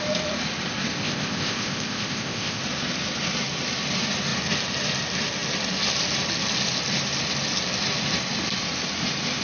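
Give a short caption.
Chicken pieces frying in desi ghee and yogurt masala in a steel pot: a steady sizzle with scattered small pops, at the stage where the ghee begins to separate from the masala.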